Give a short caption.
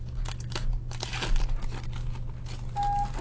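Foil trading-card pack wrapper crinkling as it is handled and torn open by hand.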